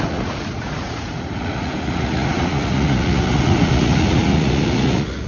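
Heavy surf washing onto a sandy beach: a steady wash of breaking waves that builds slowly. A brief dropout cuts the sound at the very start.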